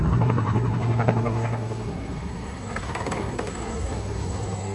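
Helicopter flying overhead, its rotor blades chopping fast and evenly over the engine hum. A bit over two seconds in it gives way to a quieter, steady hum from the shop.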